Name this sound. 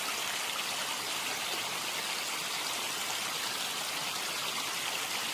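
water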